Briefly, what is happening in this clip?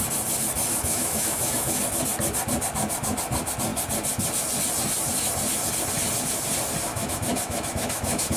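Scotch-Brite pad scrubbing hard carbon off a Kohler KT17 piston crown in rapid back-and-forth strokes.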